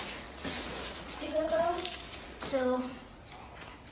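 A person's voice, faint and indistinct, in two short phrases about one and a half and three seconds in.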